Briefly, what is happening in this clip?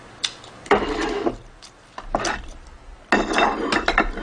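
Plates and tableware clinking and clattering as dishes are moved about and set down on a table, in several short bursts with single clicks between them.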